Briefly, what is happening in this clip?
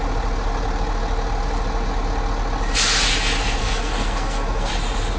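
Steady hum of road traffic.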